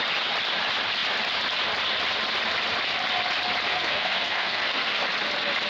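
Badminton arena crowd applauding a won point: a steady wash of clapping with no breaks.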